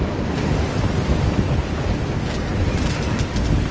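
Wind buffeting the microphone over the rush of sea water along a sailing yacht's hull as she sails upwind, with a few faint clicks about two and a half to three and a half seconds in.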